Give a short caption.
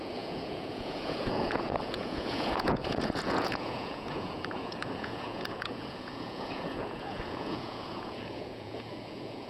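River rapids rushing and splashing around an inflatable raft.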